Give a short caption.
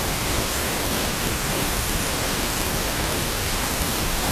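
Steady, unchanging pink noise: an even static hiss like a radio not tuned to a station.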